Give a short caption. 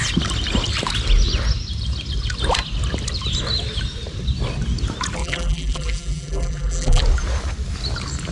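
Water lapping and trickling against an inflatable float tube.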